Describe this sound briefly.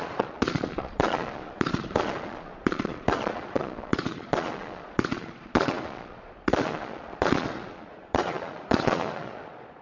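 Category 2 Blue Peony fireworks cake firing shot after shot: a rapid, steady string of sharp launch-and-burst bangs, each with a short decaying tail.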